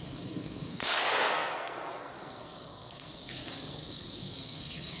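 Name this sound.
rifle shot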